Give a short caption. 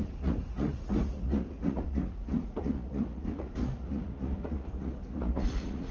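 Steam saddle-tank locomotive pulling away with its train.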